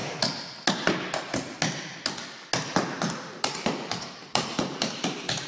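Clogging shoes tapping on a wooden floor in the Grey Goose Pitter Patter step: quick, rhythmic taps, with a heavier strike about once a second followed by several lighter ones, repeating.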